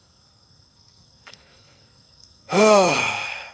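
A man's long voiced sigh about two and a half seconds in, its pitch rising then falling as it trails off, over a faint steady chirring of crickets.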